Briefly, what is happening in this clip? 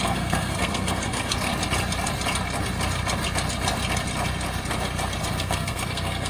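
Small tractor's engine running steadily as it pulls a loader wagon picking up hay.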